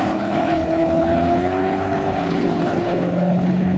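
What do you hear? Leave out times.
BMW M3 GT's V8 with an Akrapovič exhaust, accelerating hard on track, its pitch climbing steadily as it pulls away.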